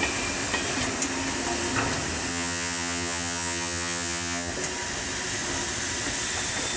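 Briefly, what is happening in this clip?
Steady hiss of steam from the standing SNCF 241P Mountain-type steam locomotive 241P17, with scattered light clicks and knocks.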